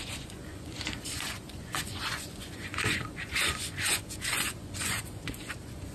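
Brush strokes rubbing and scraping across a fabric tag, a quick irregular series of short scratchy strokes, as glue or medium is brushed on.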